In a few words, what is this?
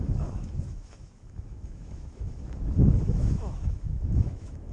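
skiing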